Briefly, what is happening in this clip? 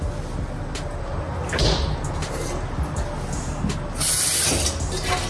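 Kitchen handling sounds.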